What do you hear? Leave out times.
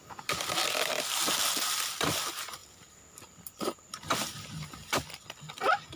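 Dry rustling and scraping among dead palm fronds and leaf litter, in two long stretches, with several sharp cracks and knocks in between.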